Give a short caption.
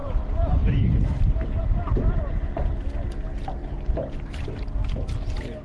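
Indistinct voices over a steady hum.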